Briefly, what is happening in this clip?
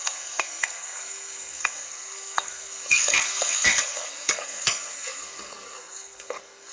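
Diced tomato sizzling as it drops into hot oil with fried onion and garlic in a pot.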